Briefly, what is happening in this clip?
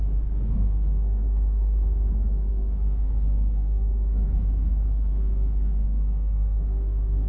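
Scania S460 truck cruising at steady speed, heard from inside the cab: the 13-litre straight-six diesel running evenly with a deep steady rumble, road and tyre noise, and a faint constant hum.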